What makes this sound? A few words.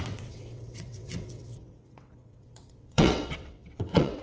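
wood knocks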